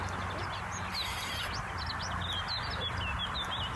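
A small songbird singing a quick run of short, high chirping notes, starting about a second in and stopping near the end, faint over quiet outdoor background noise.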